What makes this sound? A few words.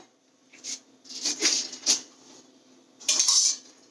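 cutlery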